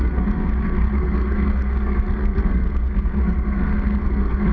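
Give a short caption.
Steady rush of wind on a bike-mounted action camera's microphone, mixed with the rolling hum of a knobby mountain-bike tyre on asphalt at steady speed.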